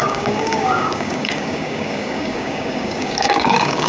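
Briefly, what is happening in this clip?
Thick blended papaya juice pouring from a steel mixer jar into tall glasses, filling them.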